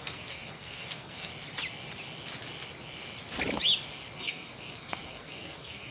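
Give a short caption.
Crickets chirping steadily in a faint, high, pulsing chorus, with a few short bird chirps here and there.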